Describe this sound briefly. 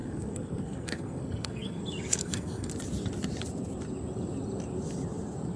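Steady wind noise on a phone's microphone, with scattered clicks and crunches as the phone is picked up and moved over gravel.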